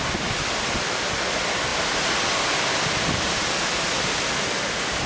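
Steady rushing hiss of hurricane wind and water, with a couple of low gusts buffeting the microphone near the end.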